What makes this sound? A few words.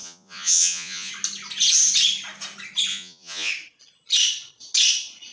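budgie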